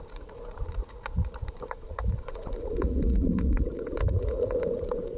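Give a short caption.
Underwater sound picked up by a camera held below the surface: a muffled water hiss with many faint scattered clicks and crackles, over a faint steady high whine.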